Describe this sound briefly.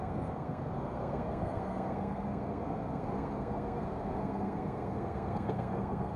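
Motor scooter running at low speed in slow, dense traffic, with the steady rumble of surrounding motorbikes and cars.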